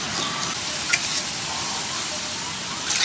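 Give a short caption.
Water splashing in a metal basin in three loud bursts as whole fish are washed.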